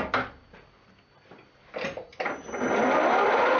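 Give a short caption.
Metal lathe with a tailstock turret head: a few clicks and knocks as the turret is handled.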